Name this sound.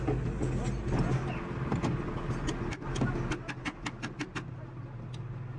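workshop noise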